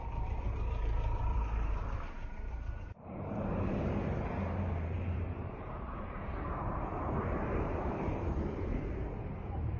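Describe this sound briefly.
City street traffic noise: cars and buses passing and running with a steady low rumble, mixed with passers-by talking.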